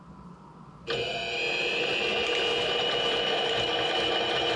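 A click, then about a second later a Harbor Freight mini lathe starts up and runs steadily at low spindle speed, with a steady motor and gear whine.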